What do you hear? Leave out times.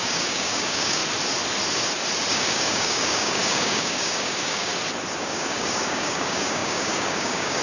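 Steady rush of water from a rocky jungle stream and waterfall, an even noise with no voices.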